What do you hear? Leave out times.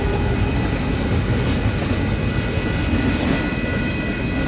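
Double-stack intermodal freight cars rolling past at speed: steady wheel-on-rail rumble with rapid clicking and clatter.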